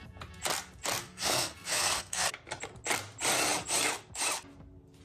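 Handheld power tool, drill-type, run in a series of short bursts about every half second, stopping a little past four seconds in. It is working on the fasteners while the motorcycle's radiator is being removed.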